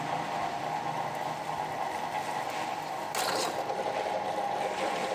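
Small bench drill press running steadily with its motor humming while metal is worked. A brief, loud scrape about three and a half seconds in, and a sharp click near the end.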